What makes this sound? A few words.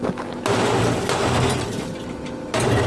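sheet metal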